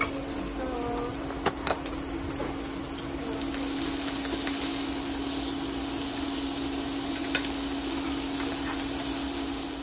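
Two sharp clinks over a steady low hum, then, about three and a half seconds in, a slice of beef chuck flap sizzling in a frying pan as it sears, a steady bright hiss.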